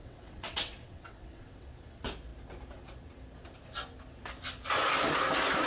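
A few light knocks, then near the end an aluminium stepladder being shifted across the floor, its feet scraping noisily for about a second and a half.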